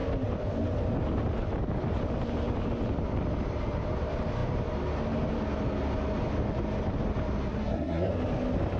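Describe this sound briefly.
Mini jet boat's Yamaha 1053cc four-stroke engine running under way, over a steady rush of water and wind.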